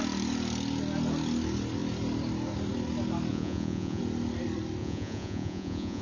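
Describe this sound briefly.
Motor vehicle engine noise under an ongoing conversation.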